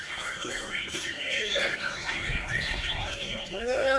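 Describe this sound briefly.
A chorus of caged white-rumped shamas (murai batu) singing, a dense run of sharp chirps and whistled phrases. Over it come people's loud calls.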